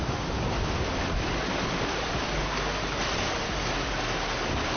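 Steady rush of water and wind around a catamaran under way at sea.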